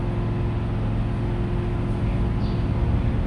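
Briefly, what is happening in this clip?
Steady low mechanical hum with a constant tone running through it, unchanging throughout.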